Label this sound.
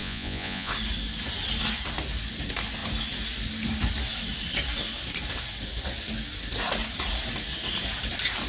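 leaves rustling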